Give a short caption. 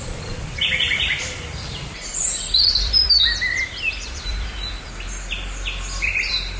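Small birds chirping and calling in many short, high chirps and whistles.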